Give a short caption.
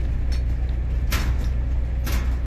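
SSP 110 SW ballast regulator's diesel engine running steadily as the machine travels, with a low hum whose tone shifts slightly a couple of times.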